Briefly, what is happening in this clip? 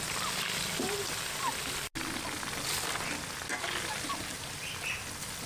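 Grasshoppers deep-frying in hot oil in a wok, a steady sizzle.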